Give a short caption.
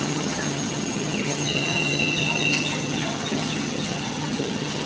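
Outdoor tree-canopy ambience: a steady high insect drone over a low background hum.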